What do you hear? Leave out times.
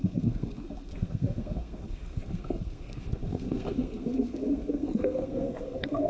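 Muffled underwater sound picked up by a camera in the sea: water gurgling and bubbling, with many scattered clicks and knocks.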